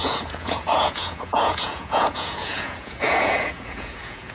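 A man chewing a mouthful of hot food and huffing breathy puffs of air through his open mouth to cool it. Several short puffs come at about one a second, then a longer exhale about three seconds in.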